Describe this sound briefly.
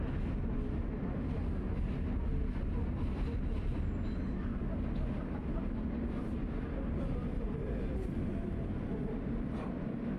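R143 subway car heard from inside while rolling on the elevated track: a steady, loud rumble of steel wheels on the rails with the car's running noise, as the train slows alongside a station platform.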